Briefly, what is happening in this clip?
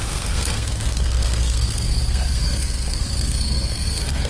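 Electric motor and shaft drive of a Tamiya TT-01D radio-controlled drift car whining high and thin, the whine wavering, dipping and breaking off several times as the throttle is worked, over a steady low rumble.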